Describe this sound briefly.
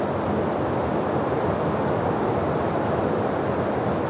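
Steady wind through stone pine trees.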